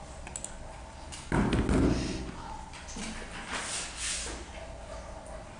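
Two heavy thumps in quick succession about one and a half seconds in, then a brief, fainter hiss a couple of seconds later.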